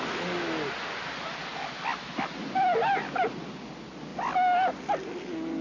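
Northern elephant seal cow and pup calling back and forth over the wash of surf: a lower, drawn-out call near the start and again near the end, and high, wavering yelps twice in the middle.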